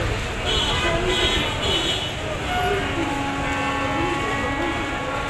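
Street traffic outside a busy railway station, with three short high beeps about a second in, then a long steady horn note from about halfway that stops near the end.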